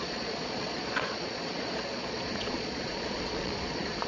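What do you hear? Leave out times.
Shallow stream water running steadily over gravel.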